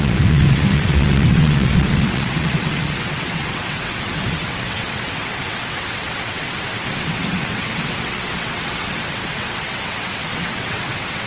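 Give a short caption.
Heavy rain pouring steadily onto puddled ground and leaves.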